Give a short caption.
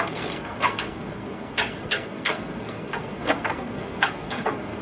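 Hand ratchet wrench clicking irregularly, in single clicks and short bursts, as a bolt is turned. The ratchet is acting up, which its user puts down to the little gear inside the wrench.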